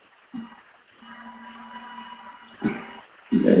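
Mostly near silence on a webcam microphone, with a faint steady hum and two soft clicks. In the last half-second comes a low, rising vocal sound from a man about to speak.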